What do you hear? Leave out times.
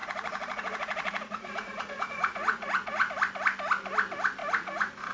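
Male Malinois Waterslager canary singing.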